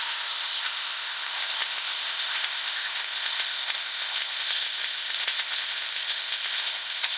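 Oyster-mushroom satay skewers coated in peanut sauce sizzling on a hot ridged grill plate: a steady hiss with small crackles as the sauce and juices fry.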